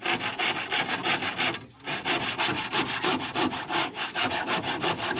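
Hand saw cutting wood in quick, even back-and-forth strokes, with a short pause a little over one and a half seconds in. It is trimming a sliver off a boat frame piece so the joint fits flush.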